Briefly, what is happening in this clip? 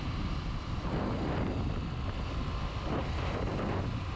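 Small-displacement motorcycle engine running steadily while riding, with wind rushing over the microphone.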